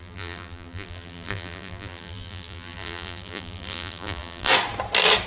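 Bubbling foam crackling faintly as a metal spoon stirs through it, with two much louder noisy strokes about half a second apart near the end.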